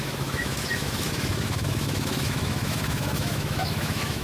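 A small motorbike engine running close by, its rumble growing louder about a second in and then fading, as a bike passing on the street.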